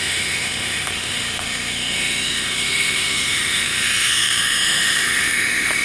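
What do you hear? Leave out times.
Underwater ambient noise picked up by a submerged camera on an oyster bed.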